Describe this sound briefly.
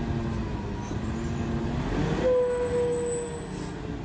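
Lodal EVO garbage truck's engine running at raised revs.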